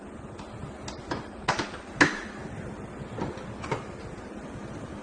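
Scattered clicks and light knocks, about eight, as plastic and metal parts are worked loose at the end of a copier fuser unit. The sharpest two come a little over two and nearly two seconds in.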